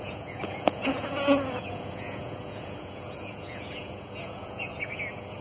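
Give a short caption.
Steady insect drone.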